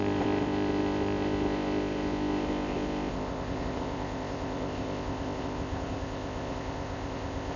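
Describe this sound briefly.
EENOUR DK3000iSDF 3 kW dual-fuel inverter generator running steadily on LP gas, a constant engine hum.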